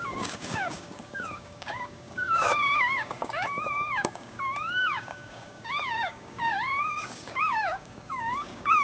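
Newborn Maltese puppy crying in a string of short, high, squeaky calls, each rising and falling in pitch. The calls come more steadily and louder from about two and a half seconds in.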